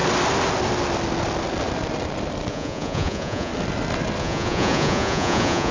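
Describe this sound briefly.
Honda CBR1000RR-R Fireblade superbike's inline-four running at track speed, heard under heavy wind rush over a camera mounted low by the front fork.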